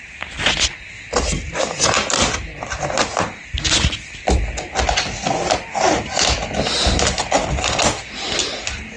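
Irregular clicks and knocks of hard plastic and metal as hands work a stuck seat-belt buckle cable loose from a car's rear seat frame. The loudest knock comes about two seconds in.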